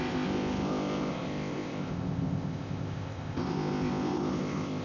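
CFMoto 800NK's 799cc parallel-twin engine accelerating hard, its note climbing in pitch. About a second in the note drops away into the rush of wind, then the revs climb again from about three and a half seconds and fall off near the end.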